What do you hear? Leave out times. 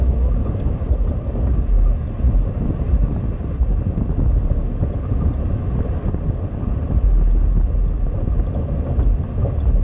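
Open off-road vehicle driving along a rough dirt track: its engine runs under a low, uneven rumble of road noise and air buffeting the mounted camera.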